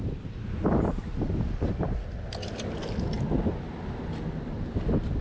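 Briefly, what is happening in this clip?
Wind buffeting an outdoor camera microphone.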